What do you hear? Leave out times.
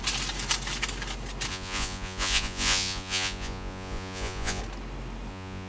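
Steady low hum inside a stopped vehicle's cab, with scattered faint clicks and rustles.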